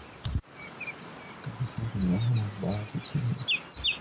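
Wild birds singing: a run of quick, high chirps that each slide downward, coming thicker in the second half. Low muffled sounds lie underneath from about two to three and a half seconds in.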